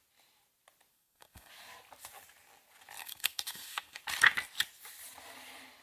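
Pages of a graphic novel being flipped quickly by hand: a run of paper rustles and flicks starting about one and a half seconds in, loudest around four and a half seconds, then fading.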